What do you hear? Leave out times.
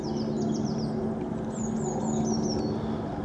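A bird gives two quick runs of short, high, downward-sliding chirps over the steady low drone of a Nissan 4x4 engine as the vehicle drives up a grass field.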